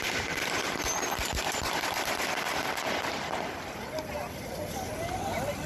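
Firecrackers going off in a rapid crackling series of bangs, a few louder than the rest, dying down after about three and a half seconds. Voices chatter in the background after that.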